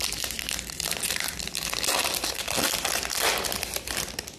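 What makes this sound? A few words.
foil wrapper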